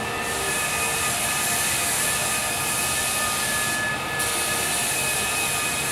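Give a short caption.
Floor sanding machine running: a steady high whine over a loud, even hiss.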